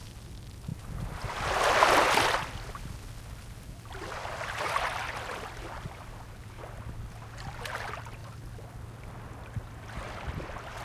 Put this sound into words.
Soft Wave for relaxation - Japan Setouchi
Listen to this relaxing waves from the small town of Ushimado by the Seto Inland Sea Japan.
relaxation, wave, meditative, relax, meditation, relaxing